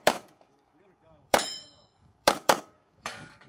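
Handgun shots fired in quick pairs, seven in all: three fast pairs and a single shot. The single shot is followed by a ringing clang, typical of a steel target being hit.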